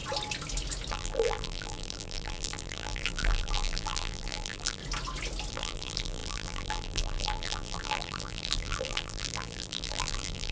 Orrtorget, Sollefteå, Rain dripping down through manhole cover
On the soundwalk day (on the World Listening Day) which happened to be a rainy one we indeed realized that rain is present very much in the soundscape, in different ways. As a starting point we did listen very closely to the water dripping down through the manhole cover at the Orrtorget square. The manhole cover is just by the house wall under a small roof where we found shelter from the rain. WLD